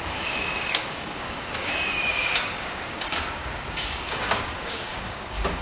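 Car assembly line noise: a steady machinery hum with scattered clanks and knocks, the heaviest a low thump about two-thirds of the way through. Early on, two high tones sound, each under a second long.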